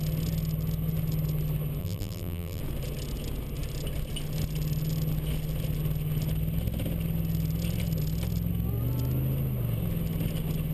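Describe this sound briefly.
Ford Raptor pickup's engine running as it drives along a dirt road, heard from inside the cab; its pitch rises and falls gently with the throttle.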